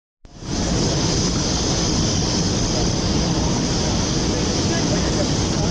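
Steady outdoor street noise with a strong hiss and a low rumble, starting suddenly about half a second in; no single event stands out.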